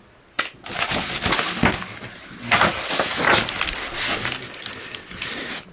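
Paper rustling and crinkling with sharp crackles as a large picture book is handled and its pages are turned, starting about half a second in and stopping just before the end.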